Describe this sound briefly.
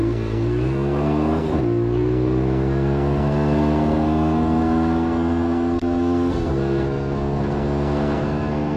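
Piranha YX140 pit-bike single-cylinder four-stroke engine at full throttle.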